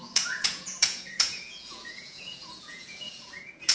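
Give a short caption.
White-rumped shama singing in bursts, loud whistled phrases that slide up and down, mixed with rough, rasping notes. Short pauses fall between the phrases.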